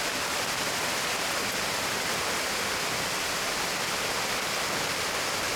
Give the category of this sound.
Soundscapes > Nature